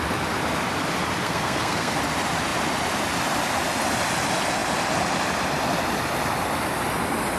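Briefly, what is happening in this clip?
Steady rush of a shallow river flowing over stones, a continuous even noise.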